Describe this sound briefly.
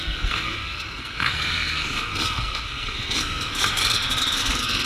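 Off-road dirt bike engine revving and pulling hard along a rough trail, heard from a camera mounted on the bike. It is mixed with rattles and knocks from the bike going over bumps.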